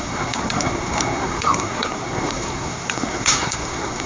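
Split firewood burning on a fire stand grate, crackling with sharp, irregular pops over a soft steady rush of the flames.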